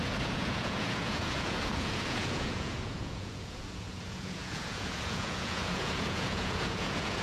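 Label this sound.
ocean waves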